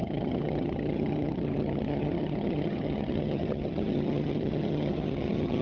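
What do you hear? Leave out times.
Go-kart engine running hard and continuously at speed, its pitch dipping and rising again with the throttle through the corners, mixed with the engine of the kart just ahead.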